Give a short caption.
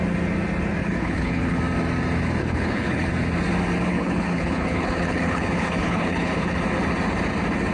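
Volvo EC700 crawler excavator's diesel engine running under working load, its steady note shifting slightly in pitch now and then.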